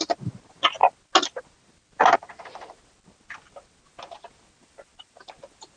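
Computer keyboard typing: a run of irregular key clicks, closer together and louder in the first couple of seconds, then fainter and more scattered.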